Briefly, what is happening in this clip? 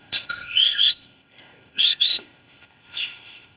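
Monkey calling.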